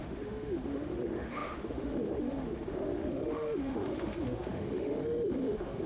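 A flock of domestic pigeons cooing, many low warbling coos overlapping without a break.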